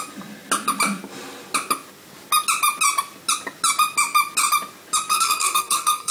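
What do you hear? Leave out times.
Squeaky toy ball being chewed by a Puli puppy.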